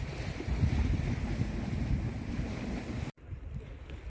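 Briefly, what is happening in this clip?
Gusty wind buffeting a phone microphone over the wash of the sea.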